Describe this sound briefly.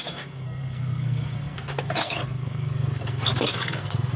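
Low mechanical hum with small metal parts clinking and tapping over it.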